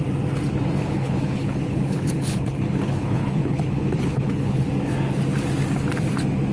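A parked car's engine idling with a steady hum. One light knock about four and a half seconds in comes from a book being pushed into the small wooden library box.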